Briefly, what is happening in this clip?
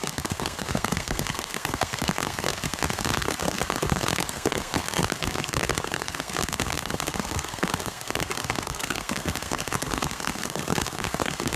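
Heavy rain.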